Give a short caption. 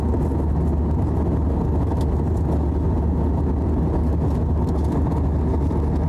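Airliner cabin noise in cruise flight: the steady, loud drone of the jet engines and rushing air, heaviest in the deep bass and unchanging throughout.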